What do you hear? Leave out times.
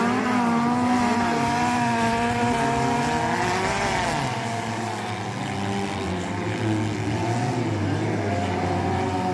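Several small cars' engines running and revving together as they race around a dirt track, their pitches rising and falling as they accelerate and back off for the turns.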